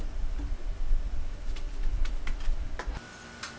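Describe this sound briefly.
A stainless steel mixing machine working a batch of minced meat-and-vegetable dumpling filling.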